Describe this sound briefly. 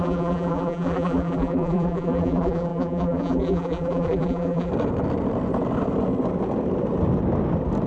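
Luge cart rolling fast down an asphalt track: its wheels rumble steadily on the paving.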